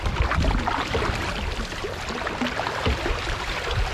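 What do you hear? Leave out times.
A canoe moving down a fast, muddy river: water washing along the hull.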